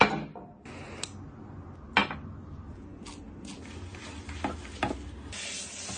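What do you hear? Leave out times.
Kitchen work.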